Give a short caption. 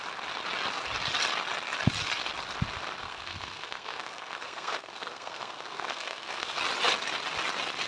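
Heavy rain falling on a camping tent, heard from inside: a steady rush that swells and eases in waves.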